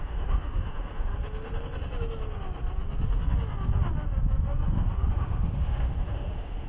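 Traxxas TRX-4 RC crawler's electric motor and geartrain whining as it crawls over rock, the pitch rising and falling with the throttle, over a low rumbling noise.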